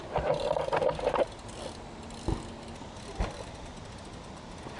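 BMX bike being ridden: a burst of rattling clicks from about half a second to one and a half seconds in, then two single dull knocks a little under a second apart.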